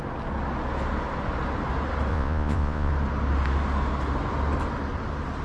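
Road traffic noise: a vehicle going by, deep and steady, growing louder toward the middle and easing off again near the end.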